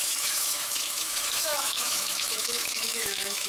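Kitchen sink faucet turned on suddenly, water running steadily into the sink and a plastic bowl, with a hand held in the stream.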